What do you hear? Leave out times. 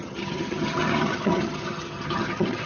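Hot cooking water from parboiled pork ribs poured out of a stainless-steel pot into a stainless-steel sink.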